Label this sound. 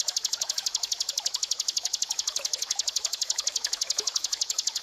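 prinia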